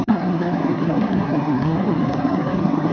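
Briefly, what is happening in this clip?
Omelette sizzling in oil in a wok, with a spatula clicking against the pan.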